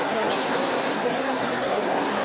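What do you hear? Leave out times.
XK X350 quadcopter's electric motors and propellers buzzing steadily as it lifts off and flies.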